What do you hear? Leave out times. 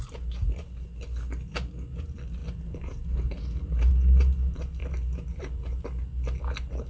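Close-up chewing and crunching of a mouthful of crumbed chicken burger: many small irregular crisp clicks.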